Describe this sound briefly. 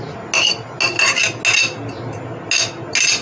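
Metal spoon scraping and tapping against a ceramic plate, about a dozen short ringing clinks in quick clusters as chopped vegetables are pushed off into a bowl.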